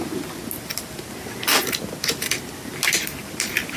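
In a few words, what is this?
paper handling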